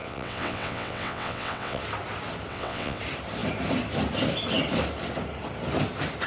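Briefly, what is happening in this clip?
A cloth scrubbing a sofa surface by hand, with cleaning cream.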